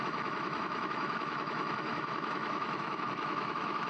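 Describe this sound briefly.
Large LG washing-machine motor-generator rig running steadily off a power inverter, making a loud, even mechanical running noise with a steady high whine.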